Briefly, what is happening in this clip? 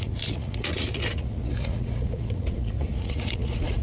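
Knife cutting a fresh bunker into bait chunks on a wooden cutting board: repeated short scrapes and taps of the blade on the board.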